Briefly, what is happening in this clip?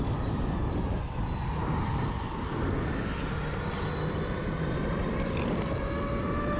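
Suzuki e-Let's electric scooter's motor whining as it rides, the whine rising and falling in pitch several times with speed, over a steady low rumble of wind and road noise.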